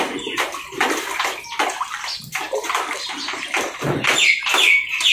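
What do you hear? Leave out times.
A person wading through shin-deep floodwater.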